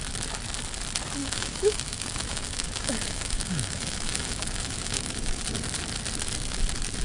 After a swim in the pond there's nothing like a sizzling campfire.
Connacht, Republic of Ireland, 9 June 2013